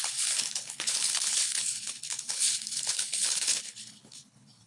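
Small plastic zip bags of diamond-painting crystal drills crinkling and crackling as they are picked up and handled. The crinkling dies away about four seconds in.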